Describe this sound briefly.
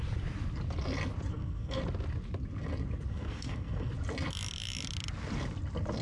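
Conventional fishing reel being cranked to bring the line up, its gears clicking.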